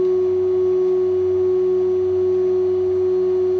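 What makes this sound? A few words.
hum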